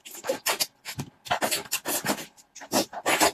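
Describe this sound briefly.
Close-miked eating sounds as someone chews stewed sheep's head meat: chewing and mouth noises in short, irregular bursts.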